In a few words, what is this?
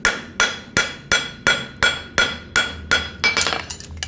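hammer on anvil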